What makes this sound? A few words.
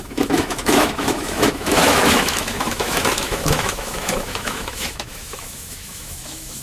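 paper sack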